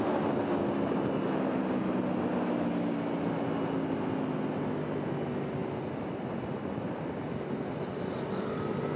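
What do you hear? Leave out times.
Motorcycle engine running at road speed under a steady rush of noise.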